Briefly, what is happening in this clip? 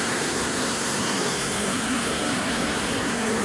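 Cub Cadet 1046 riding lawn tractor's engine running steadily with the mower deck engaged, mowing through dry leaves and throwing them up. A loud, even drone with a broad hiss on top.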